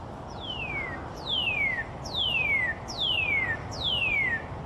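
Male northern cardinal singing a phrase of five clear whistles, each sliding down in pitch, starting about half a second in. The first whistle is fainter than the other four.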